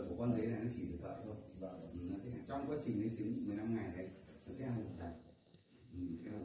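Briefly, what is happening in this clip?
A dense chorus of farmed black crickets calling together, a steady high-pitched chirring that runs without a break.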